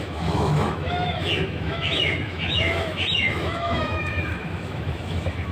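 Outdoor birds calling: a run of short, arched chirping notes through the middle, then a crow cawing near the end. There is a brief low sound about half a second in.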